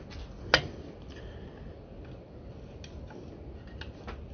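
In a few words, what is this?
wrench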